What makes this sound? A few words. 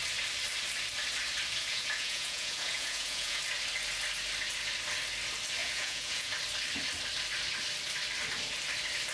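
frying food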